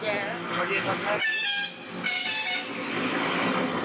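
Two short, high-pitched vehicle horn blasts in quick succession, starting about one and a half seconds in, over the running noise of a motorbike in traffic.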